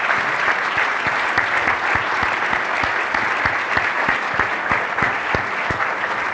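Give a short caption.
An audience applauding steadily.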